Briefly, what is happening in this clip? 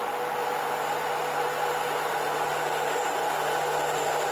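6Dg diesel locomotive approaching with a freight train, its engine a steady low drone over rail rumble that slowly grows louder as it nears.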